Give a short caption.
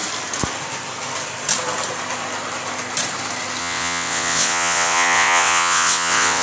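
Lionel toy train running on its track loop.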